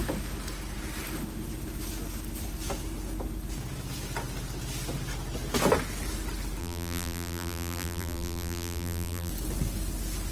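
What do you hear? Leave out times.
Engine on a floating lift-net fishing boat running steadily with a low, even hum.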